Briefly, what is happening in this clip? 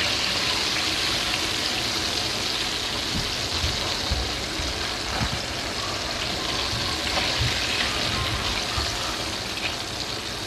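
Masala-coated chicken pieces deep-frying in hot oil in a kadai: a steady sizzle.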